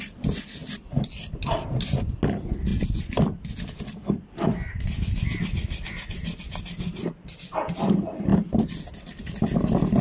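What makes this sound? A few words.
wire brush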